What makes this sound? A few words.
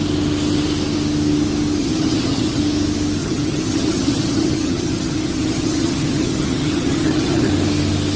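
pressure washer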